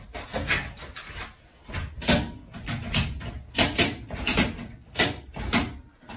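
Ratchet strap being cranked tight by its ratchet handle: a run of sharp clicks, about two a second, faint at first and louder from about one and a half seconds in, as the strap is pulled nice and tight.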